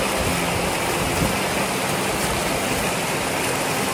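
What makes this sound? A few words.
stream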